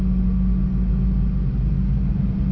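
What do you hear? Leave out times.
Boeing 717-200 cabin noise on the ground, heard from a window seat: the rear-mounted Rolls-Royce BR715 turbofans give a steady rumble with a constant low hum as the aircraft taxis.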